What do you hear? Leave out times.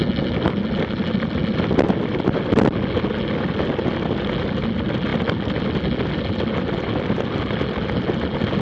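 Wind rushing over a bike-mounted camera's microphone and tyres rolling on tarmac during a fast road-bike descent: a steady rumble with a few knocks from bumps in the road.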